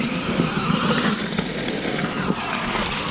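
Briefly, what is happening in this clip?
Motocross bike engine idling unevenly while stopped.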